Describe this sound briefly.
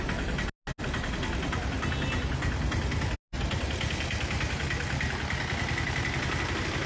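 Street noise with a vehicle engine running close by, steady and slightly knocking.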